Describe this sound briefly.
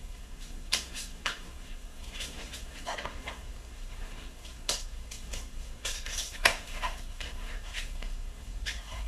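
Irregular light clicks and taps, scattered unevenly with gaps between them, over a faint steady low hum.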